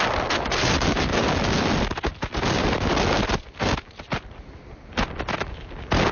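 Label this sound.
wind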